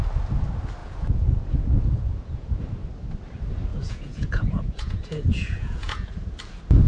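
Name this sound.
metal bars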